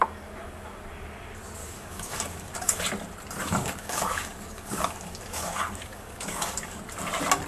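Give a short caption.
Raw prawns being mixed by hand with mustard paste and spices in a steel bowl.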